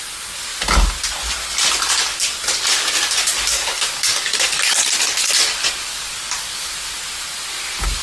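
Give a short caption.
Sugary water boiling in a pan, crackling and popping with irregular clicks.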